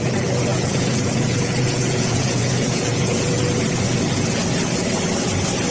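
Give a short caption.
A4 paper production line machine running with a steady mechanical hum and whir.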